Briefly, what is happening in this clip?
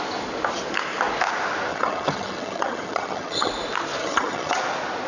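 Table tennis rally.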